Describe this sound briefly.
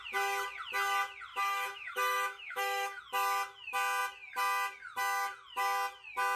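Viper aftermarket alarm siren on a 2013 Ford F-150 sounding after the door is opened with the system armed. It starts with a fast up-and-down warble.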